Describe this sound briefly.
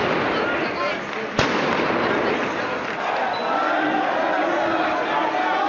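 Three sharp firecracker bangs over the steady din of a shouting crowd.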